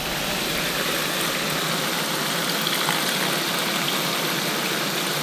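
Frying pan of golden apple snails in sauce sizzling with a steady hiss on an induction hob, as Coca-Cola is poured in.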